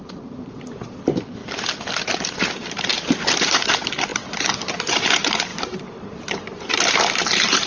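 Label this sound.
plastic bag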